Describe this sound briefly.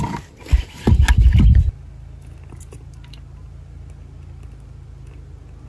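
Split firewood handled and set into a steel fire ring.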